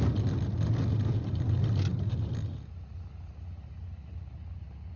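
Land Cruiser driving a snowy dirt track: loud engine and road noise. About three seconds in it drops to a quieter, steady low engine hum.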